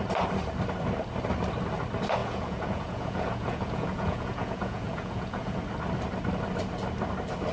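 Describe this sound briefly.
Kitchen knife cutting cucumber on a plastic cutting board.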